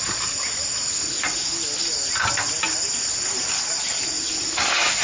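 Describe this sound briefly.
Steady high-pitched insect chorus.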